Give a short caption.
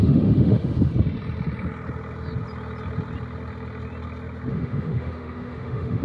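Swaraj tractor's diesel engine running steadily under load as it pulls a rotavator through a flooded paddy field.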